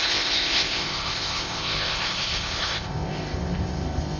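Handheld plasma cutter cutting steel sheet along a straight edge: a steady hiss over a low hum. The hiss drops away about three seconds in as the cut stops, and the hum carries on.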